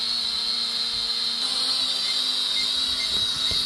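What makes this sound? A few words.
drone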